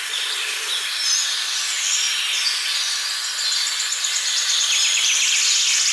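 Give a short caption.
Woodland songbirds singing: several birds overlap in quick chirps, whistles and trills over a steady high hiss.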